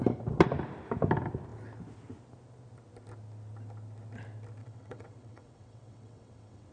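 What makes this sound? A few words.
plumbing tools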